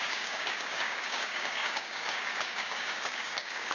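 Audience applauding steadily: many hands clapping at once in a large hall.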